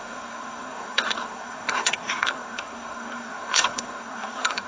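Small metallic clicks and scrapes from an SKS rifle being reassembled by hand, as the recoil spring is pushed in and the dust cover is fitted. One sharp, loud metal click comes a little under four seconds in as a part snaps into place.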